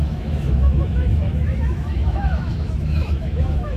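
Bombardier M5000 tram running, a steady low rumble heard from inside the passenger car, with passengers' voices chattering faintly over it.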